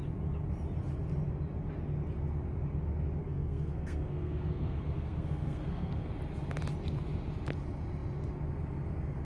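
Steady low hum of a ship's machinery, with a few faint clicks.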